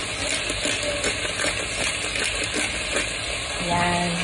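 Pumpkin, capsicum and snake beans sizzling as they sauté in a pan, with scattered small clicks and taps through the sizzle while they are stirred and seasoned.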